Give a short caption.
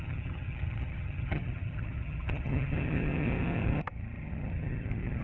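BMW motorcycle riding on a wet road in rain.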